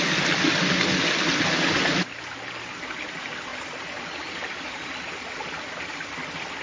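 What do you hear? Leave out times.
Small stream running and splashing over low rock ledges: an even rush of water with no other sound.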